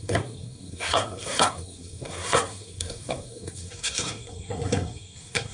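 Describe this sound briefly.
Chef's knife slicing a carrot into rounds on a bamboo cutting board.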